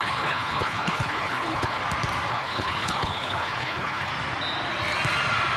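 Volleyball hall din: spectator and player chatter with scattered sharp volleyball hits and thuds, the loudest about five seconds in. It opens with half a second of near silence before the hall noise cuts in.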